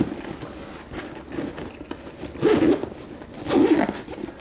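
Zipper on a fabric cat backpack carrier being pulled shut in short strokes, the two loudest in the second half.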